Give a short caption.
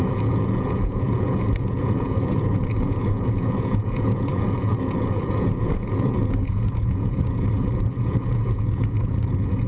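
Steady wind and road rumble picked up by a handlebar-mounted GoPro on a moving bicycle: a continuous low rumble with a hiss above it.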